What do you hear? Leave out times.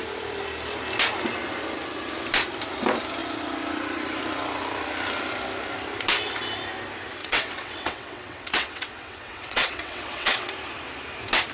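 Manual hand staple gun firing staples through a vinyl seat cover into the plastic base of a Yamaha Mio scooter seat, fastening the cover. It makes about a dozen sharp snaps at irregular intervals.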